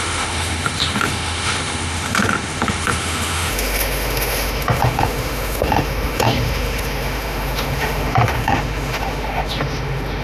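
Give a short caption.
Meat burger patties frying in oil in a nonstick pan, the fat crackling and spitting with sharp, irregular pops.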